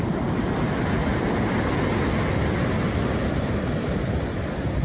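Black Sea surf: waves breaking and foam washing up a dark sand beach, with wind buffeting the microphone. The rush eases off near the end.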